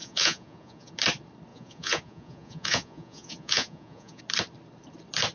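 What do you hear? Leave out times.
Clear rigid plastic card holders clicking against each other as trading cards in them are flipped off a stack one at a time.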